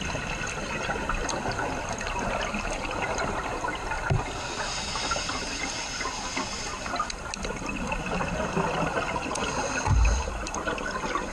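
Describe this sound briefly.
Underwater scuba breathing.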